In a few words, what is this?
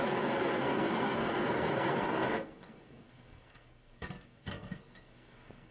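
camp stove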